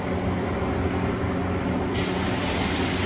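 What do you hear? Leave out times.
Steady low machine hum with a noisy bed of shop sound.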